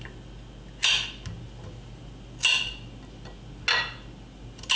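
A kitchen knife cutting the tips off yellow squash, its blade clicking sharply against the plate four times, a second or so apart.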